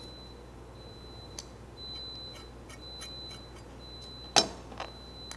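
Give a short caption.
Light clicks and taps of kitchen prep: minced garlic scraped off a chef's knife into a small plastic cup and the cup handled on a plastic cutting board and metal tray.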